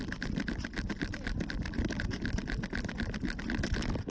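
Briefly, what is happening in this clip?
A trotting Yorkshire terrier carrying a harness-mounted camera: a quick, steady run of clicks and scuffs from its steps and the jostling mount.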